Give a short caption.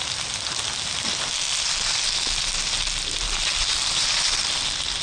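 Sliced mushrooms sizzling in oil in a wok over a campfire, stirred with chopsticks.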